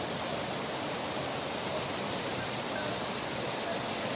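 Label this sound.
stream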